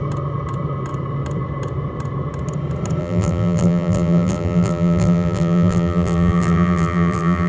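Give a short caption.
Calory diesel parking heater in its startup cycle.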